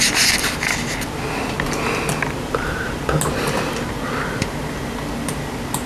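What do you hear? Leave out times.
Scattered faint clicks and short rustles over a low room hum: a computer mouse being clicked and handled.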